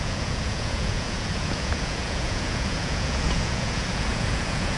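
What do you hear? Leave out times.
Steady rush of sea surf and wind, with wind rumbling on the microphone.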